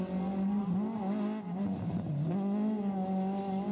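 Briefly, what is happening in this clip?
Rally car engine at full throttle on a tarmac stage, revs climbing and falling repeatedly through gear changes and lifts for the corners.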